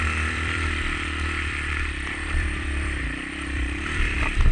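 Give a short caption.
Honda dirt bike engine running under way through snow.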